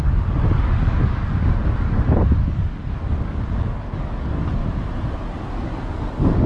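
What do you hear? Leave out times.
Wind buffeting the microphone in uneven gusts, heavy low rumble rising and falling, over the sound of cars on the street alongside.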